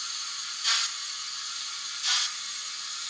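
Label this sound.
model locomotive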